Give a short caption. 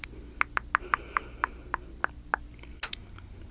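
Tongue clicks and wet mouth sounds made right against a microphone.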